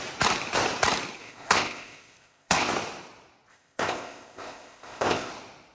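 Revolver shots fired in a steady string, about seven in all, roughly half a second to a second apart, each ringing out in a long echo.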